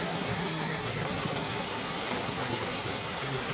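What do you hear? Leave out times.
Steady rush of a small stream's flowing water.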